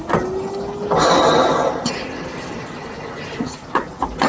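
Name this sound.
whisper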